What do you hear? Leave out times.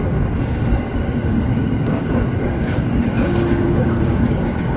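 Electric commuter train running slowly into a station, heard from inside the front car: a steady low rumble.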